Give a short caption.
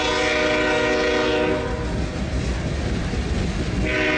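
Locomotive air horn sounding a long blast.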